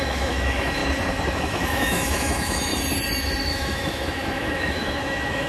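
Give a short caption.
Tank cars of a freight oil train rolling past, a continuous low rumble of wheels on rail with steady high-pitched squealing and ringing from the wheels.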